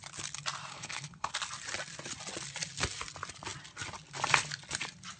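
Plastic-film-covered diamond painting canvas crinkling and rustling as it is unrolled and handled: a run of irregular crackles and rustles.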